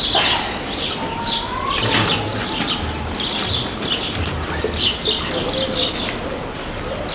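Small birds chirping repeatedly in short, high notes, with an occasional faint click.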